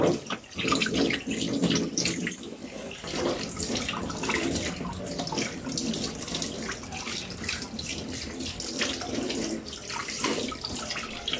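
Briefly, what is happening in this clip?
Tap water running into a sink with irregular splashing as hands scoop water to rinse soap lather off a face.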